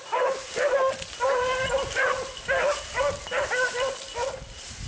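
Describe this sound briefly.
Several beagles baying in quick, overlapping notes without a break: a pack in full cry running a track.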